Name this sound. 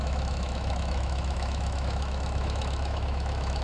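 crawler tractor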